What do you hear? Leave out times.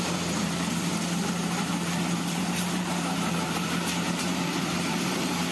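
Kubota DC-70 combine harvester's diesel engine running steadily as the machine cuts and threshes rice, a loud, even drone with a deep hum that does not let up.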